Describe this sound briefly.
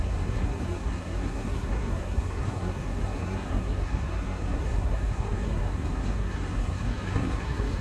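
Steady low rumble of a car's engine and road noise, heard inside the cabin while driving.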